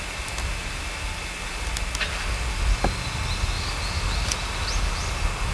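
Outdoor freight-yard ambience: a steady low rumble with a few scattered sharp clicks and some faint short chirps about three and a half to four and a half seconds in.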